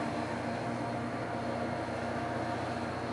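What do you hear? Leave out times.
NJ Transit diesel-hauled commuter train, a GP40PH-2 locomotive with Comet coaches, pulling through the station with steady wheel-on-rail rumble.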